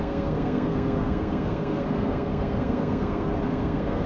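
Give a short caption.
Jet ski engine running steadily at speed, holding an even pitch over the rush of water.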